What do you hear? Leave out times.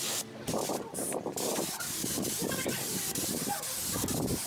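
Compressed-air spray gun hissing steadily as a finish is sprayed onto wood.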